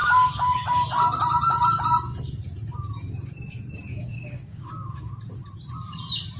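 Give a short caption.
Male zebra dove cooing its territorial call to rivals: repeated phrases of quick, staccato trilled coos, with pauses between phrases.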